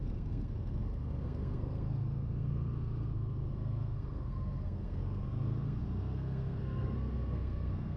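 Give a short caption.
CFMOTO ZForce 800 side-by-side engine running, heard from inside the cab as the machine moves off: a steady low rumble, with a fainter whine above it that rises and falls in pitch a few times mid-way.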